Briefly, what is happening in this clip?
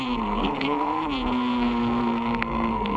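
Motocross dirt bike engine heard close up, revving up and dropping back again and again as the rider accelerates, shifts gears and backs off.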